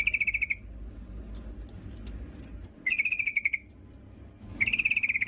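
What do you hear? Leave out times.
Yellow-vented bulbul calling, the female's call to a male.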